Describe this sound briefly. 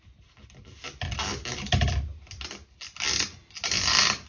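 A cloth-wrapped rod scrubbed back and forth inside the stripped compression cylinder of an Air Arms TX200 air rifle.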